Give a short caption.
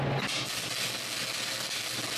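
Electric arc welding on steel: a steady crackling hiss of the arc.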